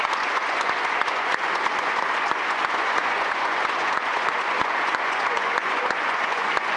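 Applause from a small group of people clapping steadily.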